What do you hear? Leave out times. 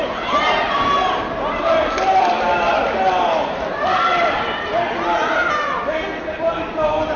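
Indistinct chatter of many overlapping voices in a large sports hall, with no single voice standing out.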